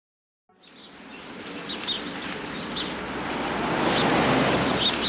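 Outdoor ambience fading in about a second in: a steady wash of background noise, with small birds chirping again and again over it.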